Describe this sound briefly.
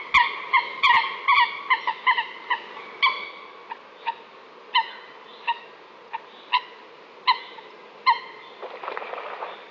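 Coots calling.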